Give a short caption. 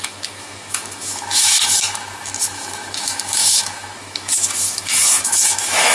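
Origami paper being folded and creased by hand: the paper rustles and fingertips brush along the folds in short, scattered strokes and small clicks.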